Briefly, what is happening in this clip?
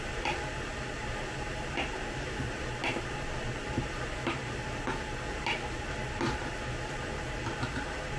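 About a dozen light, sharp clicks and taps at uneven intervals, over a steady low hum.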